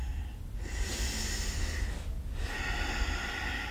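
A woman breathing audibly, two long, even breaths.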